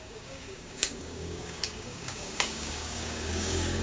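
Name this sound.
handling clicks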